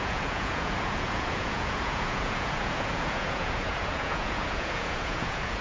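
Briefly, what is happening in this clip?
Steady outdoor rushing noise, even and unbroken.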